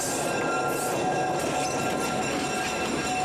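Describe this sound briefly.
EMD GP7 diesel locomotive's two-stroke engine passing close by on the next track, heard from a moving train.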